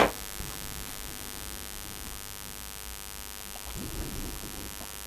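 A single sharp clink of a small glass against the countertop about a quarter second in, over a steady low hum and hiss. A faint sip of spirit from the glass about four seconds in.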